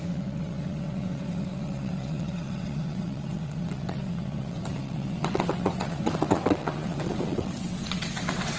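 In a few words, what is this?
chainsaw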